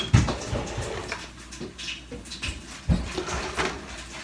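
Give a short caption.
Snow crab legs being handled and set down in a disposable aluminium foil pan: scattered sharp knocks and crinkles of the thin foil.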